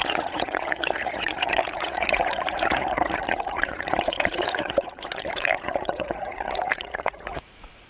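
Water gurgling and bubbling around a submerged camera, with many small crackles and pops, heard from underwater beside an inflatable kayak. It drops away suddenly near the end.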